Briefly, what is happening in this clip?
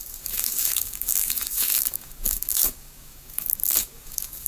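Skewered marshmallows burning, crackling with many irregular sharp pops.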